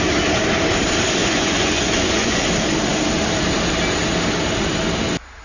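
Electric locomotive running light on its own past the platform, its running and rail noise fading steadily as it draws away. The sound cuts off abruptly near the end.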